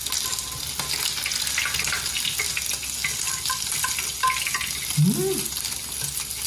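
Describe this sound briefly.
Pork belly sizzling on a tabletop grill pan: a steady frying hiss with frequent small pops and crackles.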